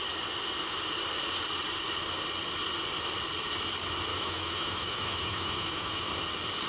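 Compressed air hissing steadily from leaking steam-pipe unions inside the smoke box of a 5-inch gauge model steam locomotive under an air test with the regulator open. The leaks spoil the vacuum from the exhaust, the cause of the engine's poor steaming.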